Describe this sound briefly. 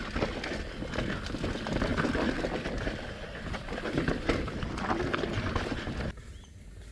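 2019 Dartmoor Blackbird mountain bike rolling fast down a rocky dirt trail: tyres crunching over stones and roots while the bike rattles and clatters with many sharp knocks.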